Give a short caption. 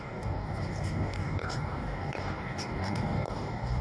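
Pickleball rally.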